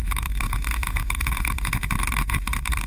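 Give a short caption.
Road bicycle riding over cobblestones: a constant hard, fast rattle of the bike and camera shaking on the setts, mixed with wind on the microphone.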